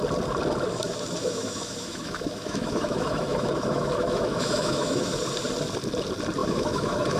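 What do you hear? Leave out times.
Scuba divers breathing through their regulators underwater.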